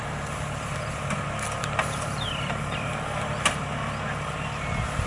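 Kubota DC-70 combine harvester's diesel engine running steadily as it harvests rice, heard as a low, even hum, with a few faint clicks partway through.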